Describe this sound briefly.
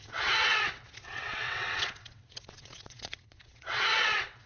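Animal calls in several edited clips.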